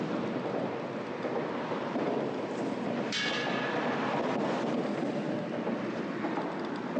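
Steady rush of wind and sea on the microphone. A little over three seconds in comes a brief whir that falls in pitch and fades within about a second: a fishing reel's spool spinning as line pays out on a cast.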